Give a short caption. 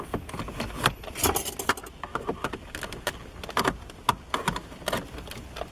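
Steel pliers clicking, scraping and rattling against the plastic trim and metal chassis of a car stereo as the unit is pried and pulled out of the dashboard. The irregular clicking runs on and off.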